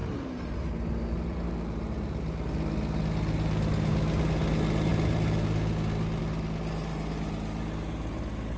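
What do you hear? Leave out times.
1976 John Deere 4430 tractor's six-cylinder turbocharged diesel starting.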